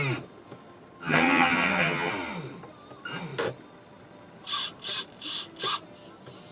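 Small electric motor on an RC test board, driven from the transmitter's throttle: it whines up in pitch and winds down twice, the second time longer, then gives four short whirring blips in quick succession.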